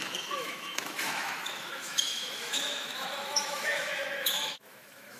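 Handball practice in an echoing sports hall: a handball bouncing and being thrown, shoes squeaking on the court floor, and players calling out. It cuts off suddenly about four and a half seconds in.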